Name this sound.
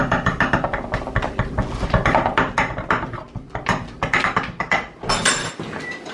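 utensil tapping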